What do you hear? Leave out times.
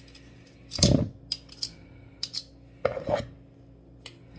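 Metal garlic press being handled over a plastic bowl as minced garlic is scraped out and the press is taken apart: irregular metallic clicks and clinks, with a few louder knocks.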